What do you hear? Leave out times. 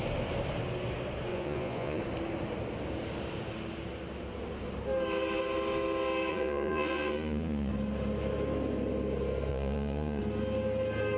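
A convoy truck's air horn blows a multi-tone chord in two long blasts over diesel engine and road rumble.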